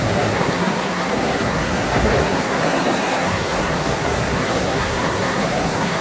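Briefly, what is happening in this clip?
Steady rushing of white water at the Eisbach standing river wave, an even, unbroken noise of water pouring over the step in the channel.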